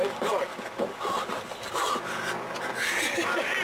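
Indistinct talk and calls from a group of football players and coaches, with a few short sharp sounds: one just after the start and one about two seconds in, as a lineman drives into a padded blocking dummy.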